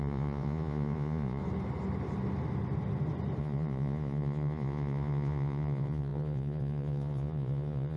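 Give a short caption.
Karosa LC735.20 coach's diesel engine running under way, heard from inside the passenger cabin along with road noise.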